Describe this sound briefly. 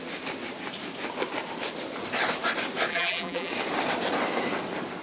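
A knife sawing through a crusty loaf of bread on a wooden board: uneven rasping strokes of the blade through the crust, with scattered clicks and one sharp knock late on.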